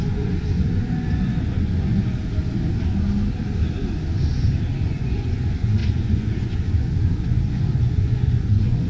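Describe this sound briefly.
Steady low rumble of background noise in a large exhibition hall.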